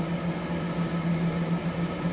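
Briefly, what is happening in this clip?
A small fan motor running: a steady low hum under an even hiss.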